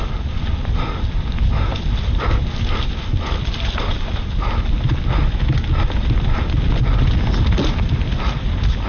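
Norco Aurum downhill mountain bike ridden down a wet, muddy trail: a steady low rumble of wind and terrain on the mic, with quick rhythmic knocks and rattles from the bike over bumps.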